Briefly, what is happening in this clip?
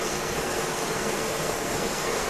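Metal lathe taking a slow facing cut across a 1045 steel bar with a carbide turning insert: a steady machine hum with a fixed whine. A few brief high crackles come now and then during the cut.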